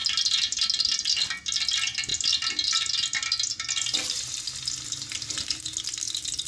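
Hot cooking oil crackling in a steel pot on a high flame. About three and a half seconds in, sliced onions are tipped into the oil with a short knock, and the crackle turns into a steady frying sizzle.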